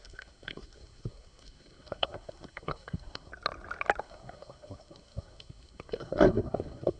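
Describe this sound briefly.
Muffled underwater sound picked up through an action camera's housing: water rushing and sloshing with many short knocks and clicks as a speared grouper is handled on the spear shaft.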